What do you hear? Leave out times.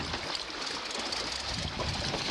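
Wind buffeting the microphone over the wash of sea water around a small boat, gusting unevenly.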